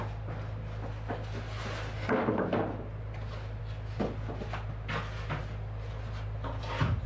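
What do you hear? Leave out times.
Wooden planks knocking and clattering as they are laid down and stacked on one another: a series of separate wooden knocks, some in quick pairs or threes, over a steady low hum.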